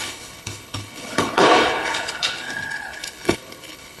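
A few light taps, then one loud, sharp knock on a steel workbench top about one and a half seconds in, ringing briefly as it dies away, among the sweeping of metal filings with a brush.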